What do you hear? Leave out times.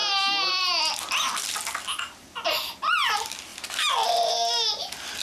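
Baby laughing in about four high-pitched bouts of rapid, pulsing giggles, with short pauses between them.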